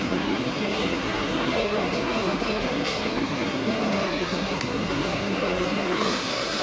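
Steady fast-food restaurant background din with a low hum, broken by a few light clinks of a spoon and fork against a plate; a hiss rises near the end.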